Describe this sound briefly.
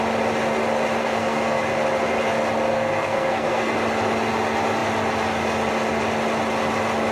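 Countertop electric blender running steadily at full speed with a constant motor hum, blending mint, coriander, green chillies and yogurt with water into a chutney.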